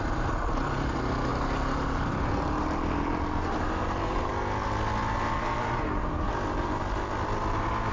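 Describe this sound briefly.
KTM 525 XC quad's single-cylinder four-stroke engine under way, its pitch rising and falling several times as the rider speeds up and eases off.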